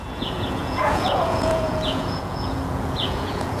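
Crickets chirping, short high chirps repeating. A louder steady rushing noise swells in under them soon after the start, with one brief falling whine in its middle.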